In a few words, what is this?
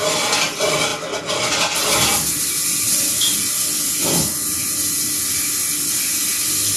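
towel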